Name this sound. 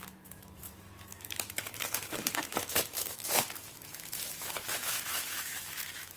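plastic wrapper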